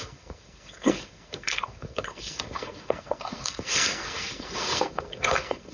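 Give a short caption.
Irregular crunching and crackling close to the microphone from a person handling and eating a snack.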